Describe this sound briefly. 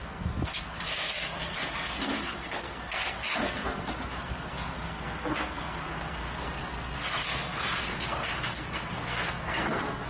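City street traffic.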